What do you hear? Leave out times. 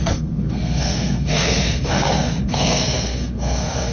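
A baby's angry huffing.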